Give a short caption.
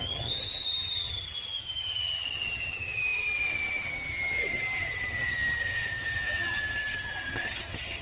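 Fireworks on a pyrotechnic castle wheel burning, with a steady loud hiss of spark-throwing fountains.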